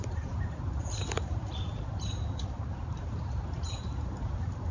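Small birds chirping: about four short, high chirps spread across a few seconds, over a steady low rumble.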